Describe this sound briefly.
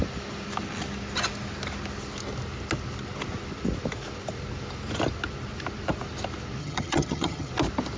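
Scattered clicks and knocks of plastic air-conditioning housing parts being handled and fitted into place by hand.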